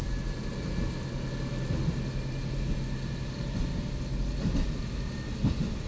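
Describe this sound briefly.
KiHa 40 diesel railcar heard from inside the cabin: the underfloor diesel engine drones steadily over the low rumble of wheels on rail.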